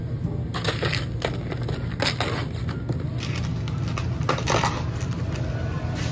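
Paper food wrapper and a cardboard takeaway box being handled and folded by hand: irregular crinkling and rustling, the busiest stretch in the middle, over a steady low hum.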